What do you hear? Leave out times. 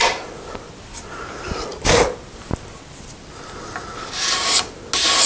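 A sharp utility knife blade scraping along a guitar body's binding in short, repeated strokes. This is a light final clean-up of the binding edge.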